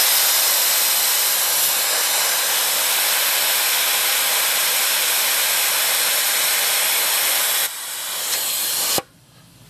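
Air hissing out of a truck tire as it is aired down for off-road driving. The hiss starts abruptly, runs strong and steady, drops lower about seven and a half seconds in, and cuts off sharply about a second later.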